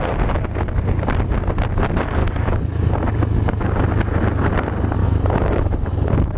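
Wind buffeting the microphone while riding slowly through city traffic, over a steady low rumble of engine and road noise.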